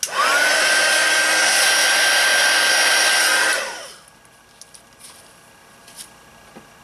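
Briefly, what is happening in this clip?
Handheld heat gun blowing over freshly poured epoxy resin to pop surface bubbles.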